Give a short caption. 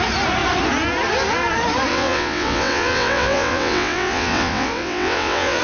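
Many nitro RC off-road cars racing at once, their small two-stroke glow engines revving up and down over one another without a break.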